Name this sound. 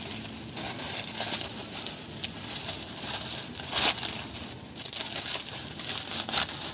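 bubble wrap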